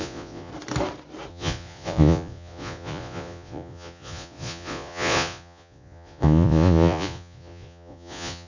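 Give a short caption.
Kitchen handling noises: cling film and plastic rustling and clicking.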